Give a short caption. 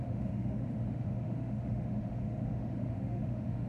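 Steady low mechanical hum with a few faint light knocks.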